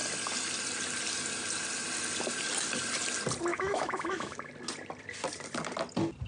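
Kitchen faucet running, its water splashing over carrots being rinsed in a sink. The water stops a little over halfway through, followed by a few light knocks.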